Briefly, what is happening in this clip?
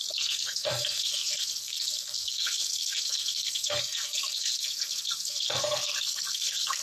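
Battered cempedak fritters frying in hot oil in a wok, with a steady crackling sizzle. The metal spatula knocks against the wok several times as the pieces are turned.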